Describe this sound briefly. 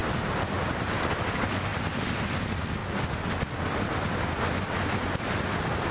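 Motorcycle engine running under wind rush while riding.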